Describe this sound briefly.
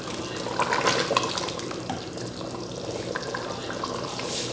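Wooden spoon stirring a thin black-chickpea curry in an open pressure cooker pot: liquid sloshing in several passes.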